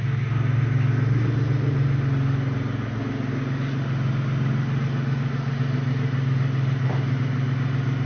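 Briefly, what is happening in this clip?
A 1995 Mitsubishi 3000GT's non-turbo V6 idling steadily through headers and a straight-pipe exhaust.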